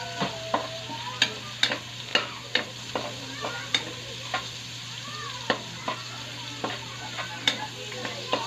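Ginger and onion sizzling steadily in hot oil in a wok while a spatula stirs them, with sharp clinks of the spatula against the wok every half second to second. The ginger is being fried until golden brown.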